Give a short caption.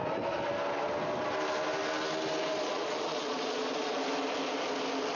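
A pack of NASCAR Xfinity Series stock cars' V8 engines running at racing speed.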